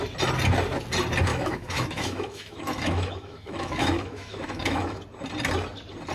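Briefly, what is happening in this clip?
Continuous run of quick metallic clicks and clanks from work on a hand pump (nalka) and its pipe fittings as it is being replaced.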